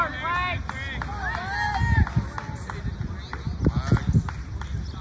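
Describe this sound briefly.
Distant shouts and calls of players and spectators across an outdoor lacrosse field.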